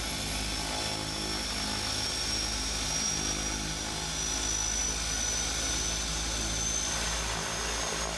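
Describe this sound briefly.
Cockpit noise of a de Havilland Canada DHC-6 Twin Otter floatplane's twin PT6A turboprops and propellers: a steady drone with a high turbine whine.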